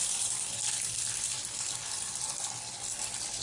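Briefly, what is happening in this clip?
Jalebi batter frying in hot oil in a pan: a steady sizzle with fine crackling.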